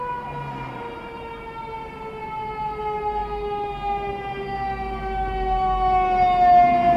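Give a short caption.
Fire truck siren winding down in one long, slowly falling wail.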